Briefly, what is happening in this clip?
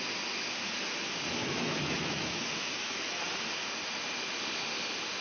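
Metal coil slitting line running.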